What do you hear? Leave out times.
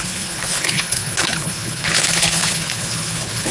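A pot of noodle broth boiling on a gas stove over a steady low hum.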